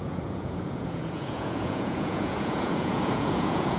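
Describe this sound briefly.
Sea surf washing onto the shore, with wind on the microphone.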